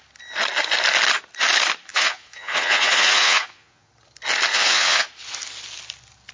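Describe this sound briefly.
Ridgid Gen5X 18-volt cordless reciprocating saw with a brushed motor running in about six short bursts, stopping between them, the last one weaker. The owner says the saw is dying.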